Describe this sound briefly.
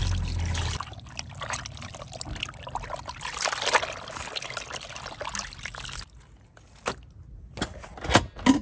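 Water sloshing, trickling and dripping as raw beef tongue is rubbed clean by hand in a plastic bowl of water.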